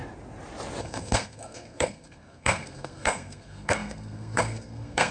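Small steel ball-peen hammer striking a quartzite boulder in a steady series of about seven sharp clacks, roughly one every two-thirds of a second, chipping shards off the rock.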